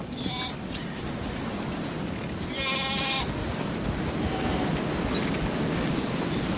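Zwartbles sheep bleating as the flock is driven along: one loud bleat about two and a half seconds in, and a fainter, higher bleat near the end, over a steady noisy background.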